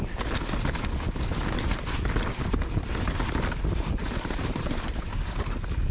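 Wind rushing over an action camera's microphone as a mountain bike speeds down a dirt trail, with the rumble of its tyres and frequent rattling knocks from the bike over rough ground.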